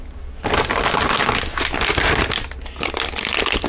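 Clear plastic parts bag crinkling as hands handle it and draw parts out. It starts after a short quiet moment and goes on unevenly.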